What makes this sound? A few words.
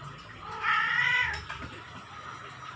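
cat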